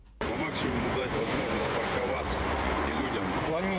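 Street noise: road traffic running under indistinct voices of people talking, starting abruptly about half a second in.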